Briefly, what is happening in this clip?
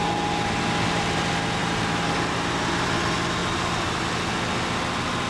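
A 1974 Plymouth Valiant's engine idling steadily while it warms up after a cold start, having sat unstarted for 623 days.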